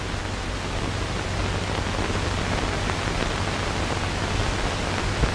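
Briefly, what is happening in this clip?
Steady hiss and static of an early sound-film soundtrack.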